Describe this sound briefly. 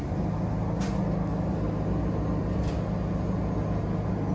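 Cabin sound of a Nova Bus LFS Artic diesel city bus under way: a steady low engine drone with road noise.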